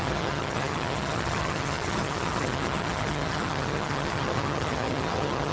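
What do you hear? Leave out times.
River rapids: shallow water rushing over rock ledges and around boulders, a steady, even rushing.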